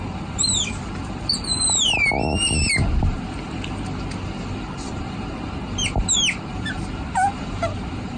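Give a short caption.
A small animal's high-pitched calls: a string of short downward-gliding squeaks.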